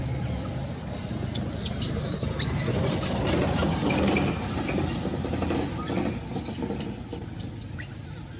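Short, high-pitched squeaks from a baby macaque, a couple about two and a half seconds in and a few more around six and a half to seven and a half seconds in, over a steady low outdoor rumble.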